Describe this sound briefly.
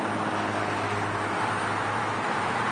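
Steady noise of heavy freeway traffic, with the engine notes of passing vehicles now and then gliding down in pitch.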